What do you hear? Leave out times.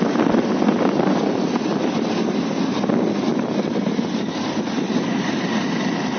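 Motorcycle riding at a steady speed, heard from on the bike: a constant engine drone with an even rushing noise.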